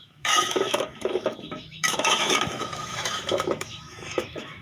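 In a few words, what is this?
spoon and pot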